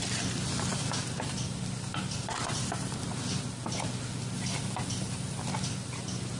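A sheet of origami paper being handled and creased by hand: faint scattered crinkles and ticks, with a short cluster of louder crackles about two seconds in, over a faint steady hum.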